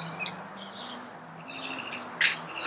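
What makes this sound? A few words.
drill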